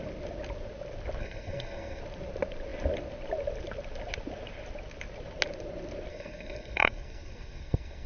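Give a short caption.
Muffled underwater sound picked up by a camera in a waterproof housing: an uneven burble of moving water, with scattered sharp clicks and a faint steady high whine.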